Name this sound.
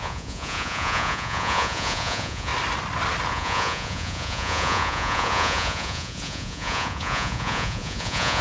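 water spray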